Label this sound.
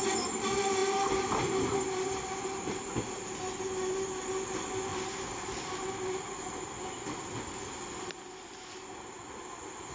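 railbus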